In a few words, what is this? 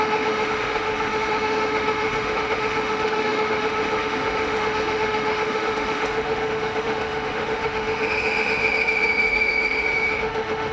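lathe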